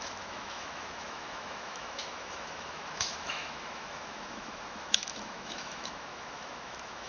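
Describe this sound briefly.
Bonsai pruning scissors snipping cedar shoots.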